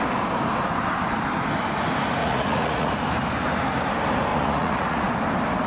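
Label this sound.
jet engine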